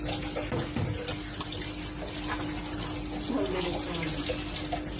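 Steady hiss with a low steady hum under it, and two sharp taps about three-quarters of a second and a second in.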